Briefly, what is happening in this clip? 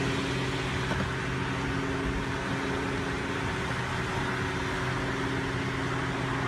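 V8 car engine heard from inside the cabin, holding a steady cruise.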